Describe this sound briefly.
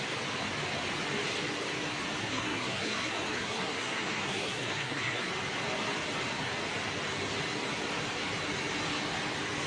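Steady din of food-processing machinery in a textured soy protein plant, a dense even noise with occasional faint clicks.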